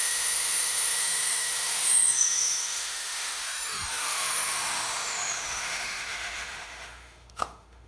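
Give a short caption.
Bosch GSB 501 electric drill boring a metal bit into an oiled steel drawer slide, in two runs.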